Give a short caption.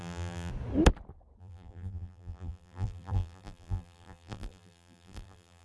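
WLToys V666 quadcopter's motors and propellers humming steadily at flight speed, recorded through the GoPro mounted on it.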